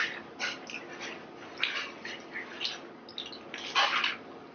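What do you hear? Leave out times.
Close-miked eating of garlic bread pizza: irregular crunches of toasted crust and wet mouth smacks as several people bite and chew.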